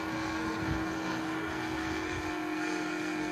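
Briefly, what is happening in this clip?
Engine of a radio-controlled Stearman biplane model running steadily in flight, holding an even pitch.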